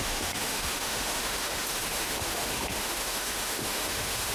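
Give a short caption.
Steady rain falling.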